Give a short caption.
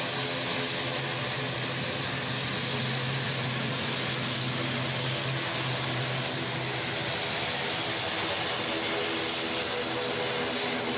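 ATR 72 twin-turboprop airliner taxiing with both propeller engines running: a loud, steady propeller drone with a high turbine whine over it.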